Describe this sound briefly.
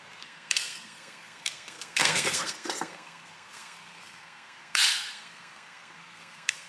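Utility knife blade scoring a thin PVC sheet along a metal edge: a series of short, sharp scrapes and clicks.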